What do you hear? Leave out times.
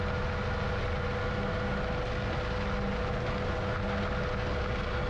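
Adventure motorcycle engine running steadily while riding a dirt road, with a constant heavy rumble.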